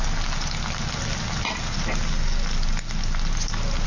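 Chopped onion frying in hot mustard oil in a kadhai, a steady sizzle with a few sharp clicks.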